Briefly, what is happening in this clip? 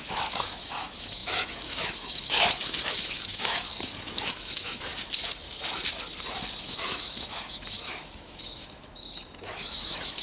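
A golden retriever and a St Bernard play-fighting: irregular dog vocal sounds mixed with scuffling as they tussle in snow.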